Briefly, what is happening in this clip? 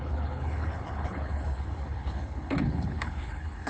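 Skateboard wheels rolling on concrete, with a dozen or so sharp clacks of the board popping, striking rails and ledges, and landing. The rolling rumble changes abruptly several times as one run gives way to another.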